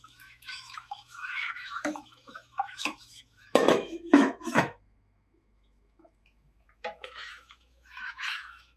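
Chicken broth sloshing in a stainless steel pot, then a metal lid going on with three sharp clanks about four seconds in. Near the end, a metal ladle stirring the boiling soup.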